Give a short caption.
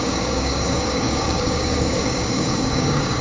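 Gas brazing torch flame hissing steadily as a refrigerator capillary-tube joint is brazed.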